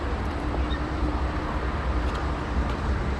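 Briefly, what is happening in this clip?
Steady low engine rumble under a constant wash of outdoor noise.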